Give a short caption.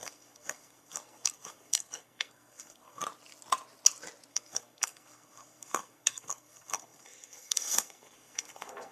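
Close-miked crunching and chewing of a chili-coated peanut coated with Carolina Reaper, Moruga Scorpion and capsaicin crystals, many sharp little crunches.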